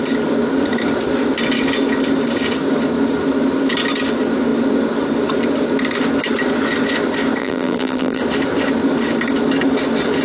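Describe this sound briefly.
Ratchet of a torque wrench clicking in quick runs, with light metal clinks, as the bolts on a tractor transmission's PTO shifter housing are tightened.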